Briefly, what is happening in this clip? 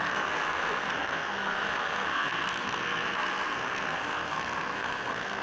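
An N gauge model train running on its track, heard very close from a camera riding on it: a loud, steady running noise of the locomotive's motor and wheels on the rails.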